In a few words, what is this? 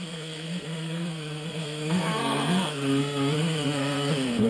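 dirt bike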